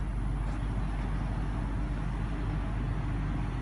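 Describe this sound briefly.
Steady low rumble of outdoor background noise with a faint high-pitched tone, unchanging throughout.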